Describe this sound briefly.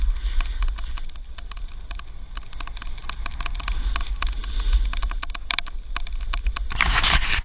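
Snowboard base and edges sliding and scraping over packed snow, with a steady low rumble of wind buffeting the microphone.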